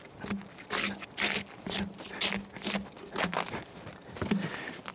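Drawknife stripping bark off a log in quick pulling strokes, about two a second, each a short scraping tear.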